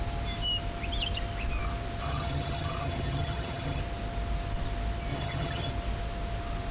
neoscenes: Carrizo Plains morning sounds